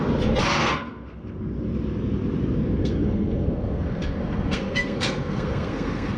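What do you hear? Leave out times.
Heavy steel trailer ramps being handled and set down.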